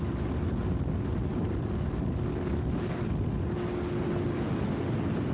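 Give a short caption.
Twin electric motors and propellers of a small cardboard RC plane humming steadily in flight, with a held tone and wind rushing over the onboard microphone.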